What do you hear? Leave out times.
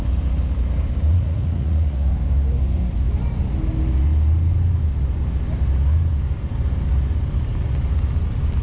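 A continuous low rumble from a vehicle, with voices in the background.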